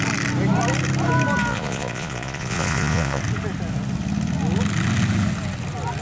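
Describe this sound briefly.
Several demolition derby cars' engines running and revving hard together, broken by sudden crashes as the cars ram each other, with voices from the crowd over it all.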